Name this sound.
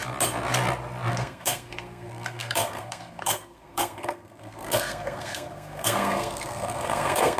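spinning top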